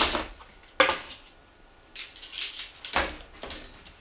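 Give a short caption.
One-handed bar clamps being released and taken off a glued plywood box: a string of irregular clicks and knocks as the clamp triggers let go and the clamps are handled and set down.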